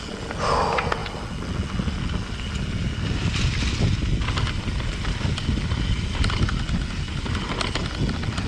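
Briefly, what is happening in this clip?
Mountain bike descending a dirt singletrack: tyres rolling over dirt and roots, with many small rattles and knocks from the bike, and wind rumbling on the microphone.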